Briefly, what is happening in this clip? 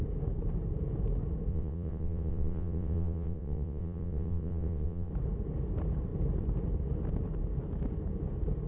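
Steady rush of wind on the microphone over the road rumble of a road bike ridden at time-trial speed, with a few faint ticks.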